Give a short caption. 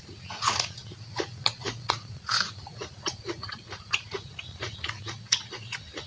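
Close-up mouth sounds of a man chewing soft braised pork and rice: frequent sharp, wet clicks and smacks at an uneven pace.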